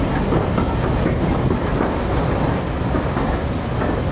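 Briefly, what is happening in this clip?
Carriage wheels of a steam-hauled train rolling slowly, clicking irregularly over rail joints and points under a steady rumble, heard from an open carriage window.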